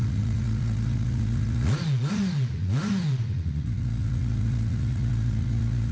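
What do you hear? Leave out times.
Kawasaki Ninja 1000SX's inline-four engine run with the silencer removed, straight through the open link pipe. It has just fired and settles to a loud idle.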